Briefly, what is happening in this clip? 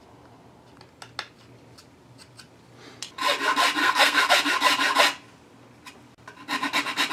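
Flat hand file rasping at a rifle stock, in several bursts of quick scraping strokes.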